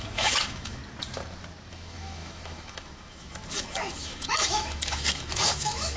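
Old polarizer film being scraped with a blade and peeled off the glass of an LCD TV panel, part of stripping the damaged film. There is a sharp snap about half a second in, then light scratching and a run of crackling rips over the last two seconds as the film lifts.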